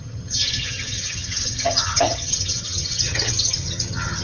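Ghee hitting a hot brass pan, starting to sizzle and crackle suddenly about half a second in and going on steadily as it melts, with a couple of light knocks partway through.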